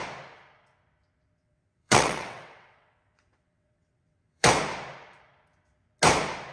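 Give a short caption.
Gunfire at an indoor shooting range.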